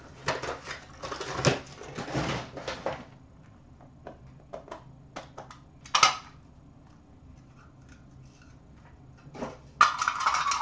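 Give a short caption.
Hands opening a box of hockey card packs and handling the cards and plastic card holders.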